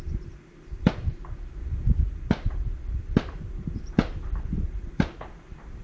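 Low, uneven rumble of wind buffeting the microphone, with about five sharp clicks spaced roughly a second apart.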